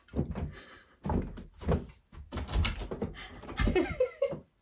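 A series of knocks and thumps on a wooden interior door as someone fumbles and bumps against it, with a brief laugh near the end.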